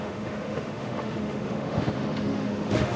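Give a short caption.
Powerboat engines running, with waves splashing and wind buffeting the microphone.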